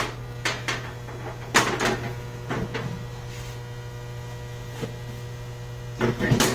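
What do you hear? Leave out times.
Steady mains hum with scattered sharp metallic clicks and knocks as a steel electrical panel cover is set back in place and screwed down.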